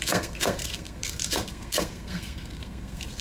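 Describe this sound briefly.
Kitchen knife finely shredding cabbage on a cutting board.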